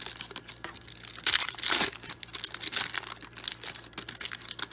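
Foil wrapper of a 1995 Upper Deck SP trading-card pack crinkling and tearing as it is ripped open by hand, with a dense run of crackles and the loudest rip about a second in.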